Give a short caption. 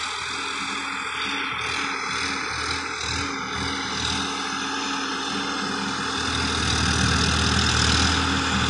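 Sonalika 50 hp tractor's diesel engine running under load, driving a rotary tiller through a wet, weed-covered field.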